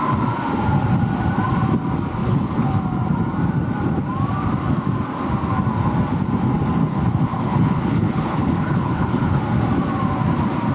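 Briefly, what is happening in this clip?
Sirens of a fire engine and a ladder truck wailing, several overlapping sweeps rising and falling in pitch, over a steady low rumble of engines and traffic.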